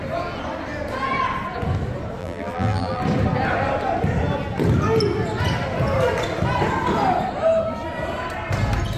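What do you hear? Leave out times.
A basketball bouncing on a hardwood gym floor, with players and spectators talking and calling out throughout.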